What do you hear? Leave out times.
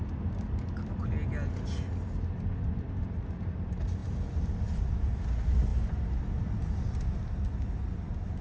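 Car cabin noise while driving slowly on a wet road: a steady low rumble of engine and tyres.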